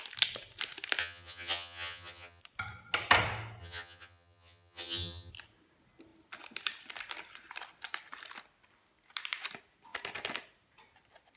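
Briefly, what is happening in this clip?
Plastic biscuit wrapper crinkling and tearing as it is cut and pulled open by hand, in repeated bursts. Later come fewer, lighter rustles and clicks.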